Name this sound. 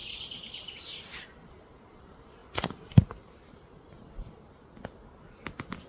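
animal calls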